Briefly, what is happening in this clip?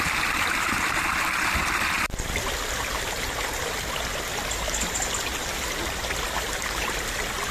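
Gorge stream rushing over rocks, a steady splashing.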